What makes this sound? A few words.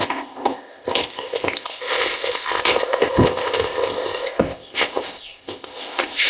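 cooking pot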